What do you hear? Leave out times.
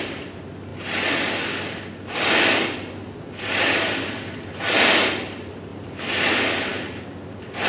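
A man breathing in and out in time with leg press repetitions.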